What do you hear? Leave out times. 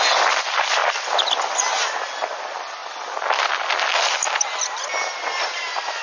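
Footsteps of people walking on a concrete footpath, irregular and close, with outdoor noise and a few short sliding calls or squeals.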